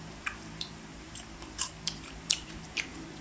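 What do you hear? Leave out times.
Popcorn being chewed with the mouth close to the microphone: soft, irregular crunching with many small crackles.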